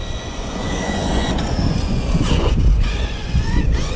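Brushless motor and two-speed drivetrain of an RC4WD Miller Motorsports Rock Racer RC truck running flat out in second gear: a thin high whine that rises and falls, over a low rumble.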